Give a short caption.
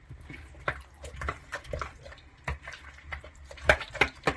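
Wet squelching and irregular clicking as a thick, moist pumpkin and oatmeal dough is mashed and stirred in a glass mixing bowl.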